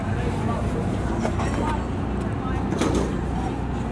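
Race car engine idling, low and steady, with voices chattering in the background.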